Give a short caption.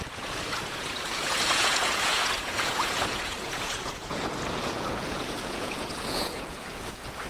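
Wind blowing across the microphone.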